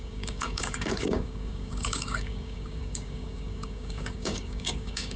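A blade cutting into a bar of soap: crisp crackling clicks in a few short clusters, the loudest a little over half a second in.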